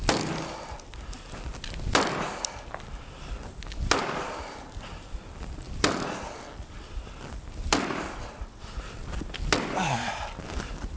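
Axe chopping into a wooden round, with eight heavy strikes about two seconds apart.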